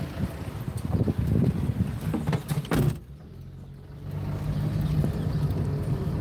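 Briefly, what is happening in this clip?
Wind and traffic noise beside a road.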